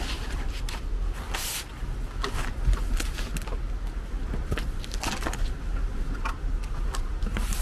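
Handling of a spiral-bound binder with plastic sleeve pages as it is opened and leafed through on a table: rustling of plastic sheets and paper with small clicks and knocks. The longer rustles come about one and a half seconds in and near the end, and a sharp click comes about halfway through, over a low steady background rumble.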